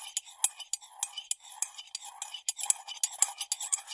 Stirring drink in a coffee mug with a spoon.
ceramic, coffee, cup, metallic, mug, scrape, spoon, stir, stirring